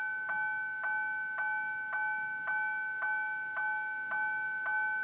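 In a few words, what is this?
level crossing bell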